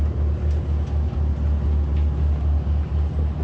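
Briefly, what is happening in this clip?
A passenger ferry's engines running with a loud, deep, steady drone that throbs slightly, heard on board.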